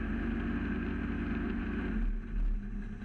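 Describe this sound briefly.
Speedboat's inboard engine running under way at cruising speed, heard close under the engine hatch along with water rushing past the hull.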